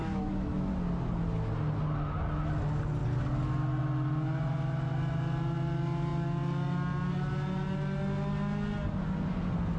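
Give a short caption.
Race car engine heard from inside the cockpit at full racing speed.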